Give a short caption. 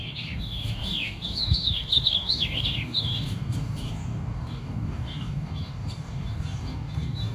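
Small birds chirping in quick twittering series, in two bouts.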